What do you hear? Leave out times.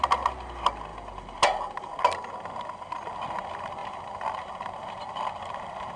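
Road bike setting off downhill, heard from its handlebar camera.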